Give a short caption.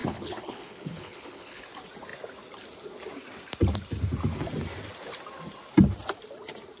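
Steady high-pitched chorus of insects in the flooded forest, continuous throughout. A few short knocks and splashes from the wooden dugout canoe and the water around it stand out.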